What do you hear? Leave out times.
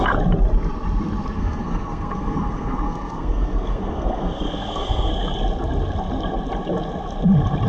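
Underwater sound of a scuba diver's regulator breathing.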